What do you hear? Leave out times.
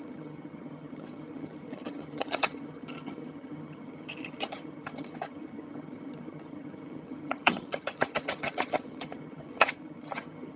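Kitchen knife chopping vegetables on a cutting board: irregular runs of quick, sharp chops.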